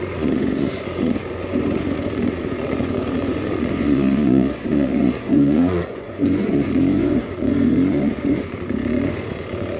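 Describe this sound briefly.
Two-stroke enduro dirt bike engine revving up and down in repeated short throttle bursts, as the bike is ridden over rough technical trail.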